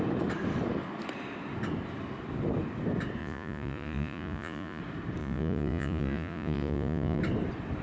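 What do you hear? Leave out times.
Class 60 diesel locomotive hauling a loaded stone train towards the listener, its engine and the rolling wagons making a steady rumble.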